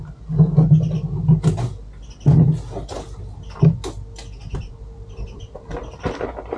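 Irregular knocks and clatter, the loudest about two seconds in, with a few faint high chirps between them.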